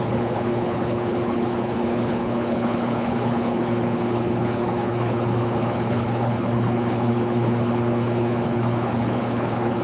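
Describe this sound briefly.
Corn milling machine running steadily, a loud, even drone with a low hum that does not change.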